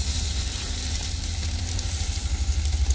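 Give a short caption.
Eel fillets sizzling on a grill grate over charcoal as sauce is brushed onto them, over a steady low rumble.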